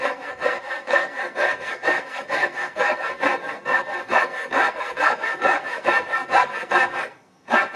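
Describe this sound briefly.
Coping saw cutting through a wooden knife-handle block in rapid, steady back-and-forth strokes, stopping briefly a few times along the cut.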